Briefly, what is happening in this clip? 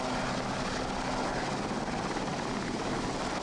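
Westland Sea King helicopter hovering at close range: steady, loud rotor noise over the whine of its twin turboshaft engines, with a steady low hum from the rotor and gearbox.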